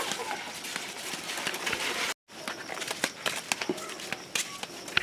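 Footsteps on a dirt and stone path, with rustling of maize leaves and a scatter of sharp clicks and knocks. The sound cuts out for a moment about halfway through.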